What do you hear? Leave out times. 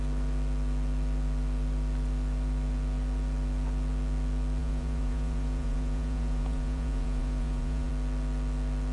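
Steady electrical mains hum running underneath.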